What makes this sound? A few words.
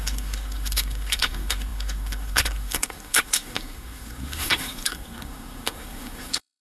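clinking parts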